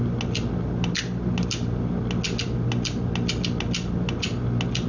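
Electromagnetic flip-digit display segments clicking in quick, irregular runs as the minute digits step forward again and again. A steady low hum sits underneath.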